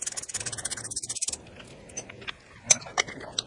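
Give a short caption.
Small hand ratchet with an 8 mm socket clicking in quick runs as the bolts of a plastic motorcycle skid plate are backed out, with scattered metal clinks and light scraping between the runs.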